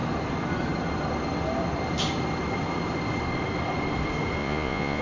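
Cabin sound inside a Nagoya City Subway 6050-series car: a steady rumble and hum with a faint constant high tone. A short hiss of air comes about one and a half seconds in.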